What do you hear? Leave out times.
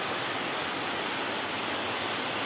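Rain falling steadily, an even hiss.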